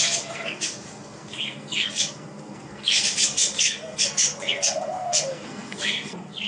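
Ringneck doves cooing in low, gliding coos, the longest about four and a half seconds in, among many short high chirps from other small birds that come thick and fast in the middle. A steady low hum runs underneath.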